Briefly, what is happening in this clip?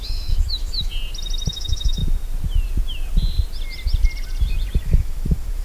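Songbirds singing over a low, uneven rumble of wind buffeting the microphone.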